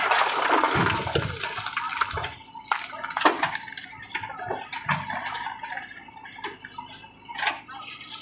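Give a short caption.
Backhoe bucket of a JCB 3DX digging into a pile of broken rock and earth, stones grinding and clattering against the steel bucket and each other.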